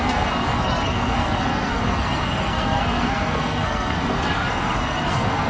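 Steady mechanical drone and whoosh with a thin high whine running through it, like a motor or fan running; a few faint clicks near the end.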